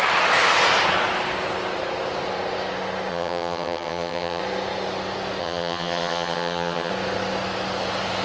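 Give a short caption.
Old trucks' engines labouring up a long highway grade.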